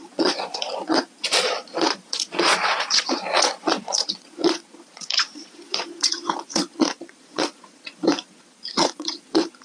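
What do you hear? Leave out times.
Ice chunks coated in matcha and milk powder being bitten and chewed.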